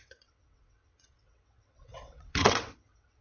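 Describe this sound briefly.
Scattered clicks and knocks of a screwdriver and small metal parts being handled on a bare alternator.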